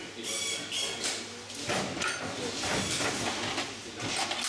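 Clear plastic packaging rustling and crinkling as chair parts are handled, with a series of sharp knocks and clatters of the parts being set down and moved.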